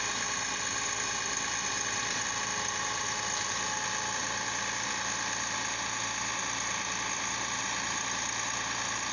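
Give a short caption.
Orkel MP2000 Compact silage baler-wrapper running steadily while baling chopped silage: a constant engine drone mixed with the machine's own running noise, unchanging throughout.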